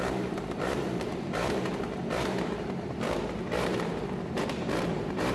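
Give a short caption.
Ducati Multistrada 1200S's 1198 cc 90-degree L-twin engine running through a newly fitted Arrow aftermarket exhaust.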